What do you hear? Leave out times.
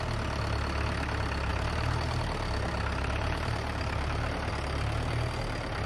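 A diesel machine engine running steadily at an even speed.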